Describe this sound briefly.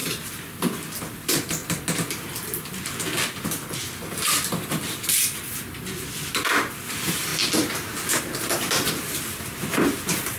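Cardboard boxes and packing being handled on a glass-topped table.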